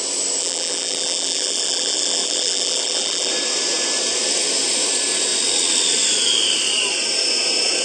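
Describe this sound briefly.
JetCat model turboprop engine on a scale Pilatus PC-6 model running as the plane taxis on grass. Its turbine whine glides up and down in pitch with the throttle over a steady rushing roar, and it grows louder as the plane comes closer.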